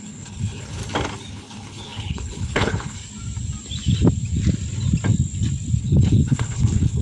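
A steady, high-pitched insect drone over irregular low rumbling and scattered thumps, which grow louder toward the end.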